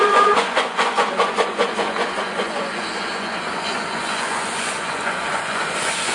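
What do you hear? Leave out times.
Steam locomotive working.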